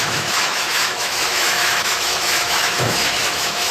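Chalk being wiped off a chalkboard: a steady run of rubbing strokes across the board's surface.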